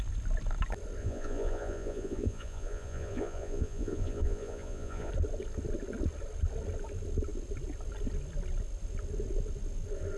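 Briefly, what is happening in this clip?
Muffled underwater sound picked up by a submerged camera: a steady low rumble of water moving around it, with scattered sharp clicks and gurgles.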